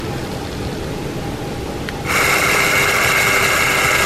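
Cordless drill starts a little over two seconds in and runs with a steady whine, gently boring a small pin hole through the wall of a cow horn toward its wooden plug.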